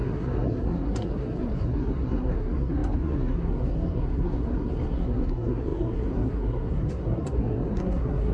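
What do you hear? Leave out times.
Airliner cabin noise during the descent to land: a steady rumble of the engines and rushing air, heard from inside the passenger cabin, with a faint steady high whine.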